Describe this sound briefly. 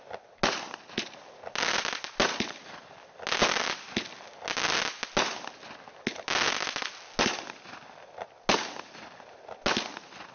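Skysong 'Metal Slug' 16-shot, 200 gram consumer firework cake firing its shots in quick succession.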